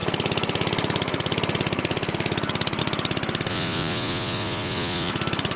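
Single-cylinder Tecumseh engine of a push lawn mower running steadily after a cold start, with a fast, even firing beat. Its carburetor has issues, which the owner thinks is leaking fuel.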